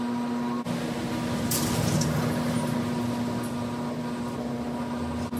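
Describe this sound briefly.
A steady mechanical hum of unchanging pitch over a background hiss.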